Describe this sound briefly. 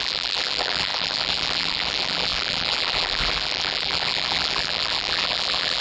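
River running high and fast after heavy rain and snowmelt: a steady rush of water.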